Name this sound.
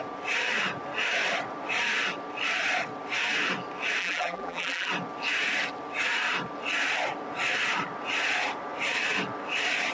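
printer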